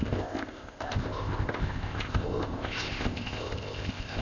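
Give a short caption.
Mountain bike ridden fast over a rough, leaf-covered forest trail: wind buffets the camera microphone, and the tyres on dirt and dry leaves mix with frequent rattles and knocks from the bike over bumps.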